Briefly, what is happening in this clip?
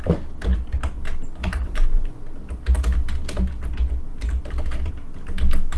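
Typing on a computer keyboard.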